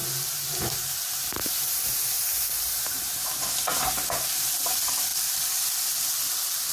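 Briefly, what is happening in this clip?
Chopped green beans and onion sizzling steadily in a non-stick wok while being stirred with a wooden spatula, which knocks and scrapes against the pan a few times.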